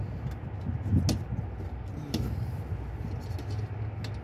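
A few light clicks and knocks as a plastic fuel pump module is pushed and wiggled down into the fuel tank opening, over a low steady rumble.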